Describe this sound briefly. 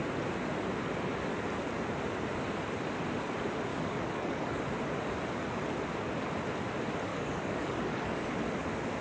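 Mountain river flowing: a steady, even rush of water with no breaks or changes.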